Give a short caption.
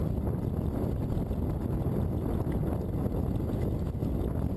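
Wind buffeting the microphone of a camera on a moving bicycle.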